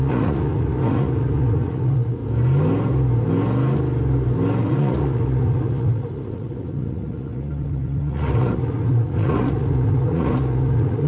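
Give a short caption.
Carbureted 7.4 L 454 big-block Chevy V8 running loud through an exhaust cut open ahead of the catalytic converter. It holds a steady fast idle.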